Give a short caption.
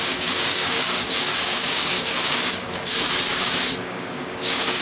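Gravity-feed air spray gun hissing in many short on-off bursts as its trigger is pulled and released.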